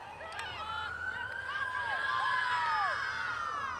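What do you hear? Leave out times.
A siren wailing.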